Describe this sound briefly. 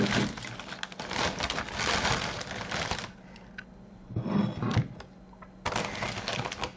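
Potato chips poured from a crinkly chip bag onto a plate.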